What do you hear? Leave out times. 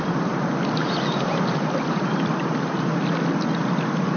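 Steady low noise of wind and river water around a small boat.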